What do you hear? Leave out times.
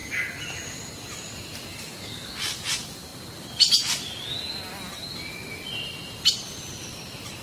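Small birds chirping and whistling.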